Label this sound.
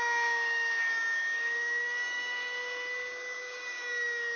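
router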